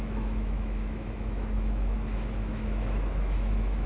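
Steady low rumble of boat engines with a constant hum, and wind on the microphone.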